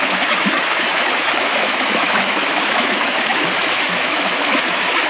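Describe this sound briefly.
A shallow stream rushing and burbling over stones, a steady, even water noise throughout.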